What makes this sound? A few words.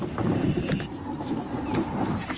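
skateboard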